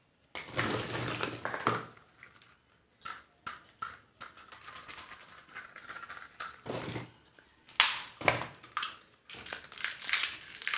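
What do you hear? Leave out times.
Crinkly wrappers of surprise eggs and candies being handled and unwrapped, in repeated bursts of crackling with short quiet pauses between.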